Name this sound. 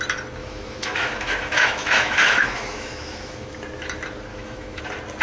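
pliers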